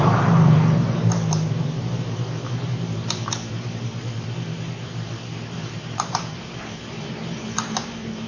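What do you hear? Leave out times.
Computer mouse and keyboard clicks, scattered one by one and sometimes in quick pairs.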